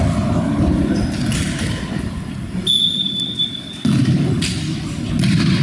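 Indoor futsal match sounds: ball thuds and players' footfalls over a rumbling sports-hall background, with a steady high-pitched tone lasting about a second about halfway through.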